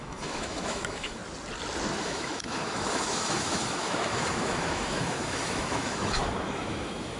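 Sea waves washing, with wind buffeting the microphone. Two sharp clicks stand out, a few seconds apart.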